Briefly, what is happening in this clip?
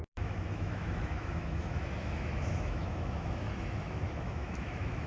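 Low, steady rumble of street traffic as a city bus approaches, with wind buffeting the microphone.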